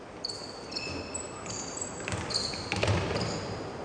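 A basketball bounced a few times on an indoor court floor, with sneakers squeaking in short, high chirps as players cut and stop during a one-on-one.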